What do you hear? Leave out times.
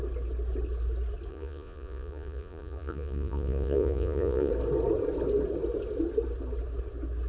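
Scuba diver's exhaled bubbles from a regulator underwater.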